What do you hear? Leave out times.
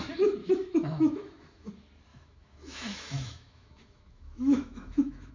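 A man sobbing.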